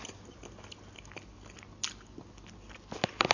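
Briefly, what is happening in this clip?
Close-miked mouth sounds of a person eating a soft cream dessert: irregular wet smacks and chewing clicks, with a metal spoon scraping and tapping in a clear plastic container.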